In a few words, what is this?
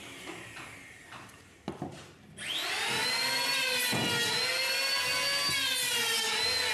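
angle grinder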